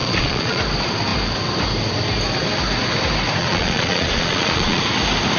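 Steady rush of water pouring from an outflow, with a low, regular thumping underneath about three times a second.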